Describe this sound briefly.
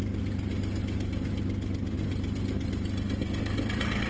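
P-51 Mustang's V-12 piston engine heard from the cockpit, running steadily at low power.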